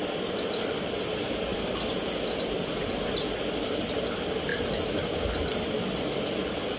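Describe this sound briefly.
A steel ladle pressing and stirring thick bel (wood apple) pulp through a plastic strainer: soft wet liquid sounds with scattered light clicks of metal against the strainer, over a steady background hiss.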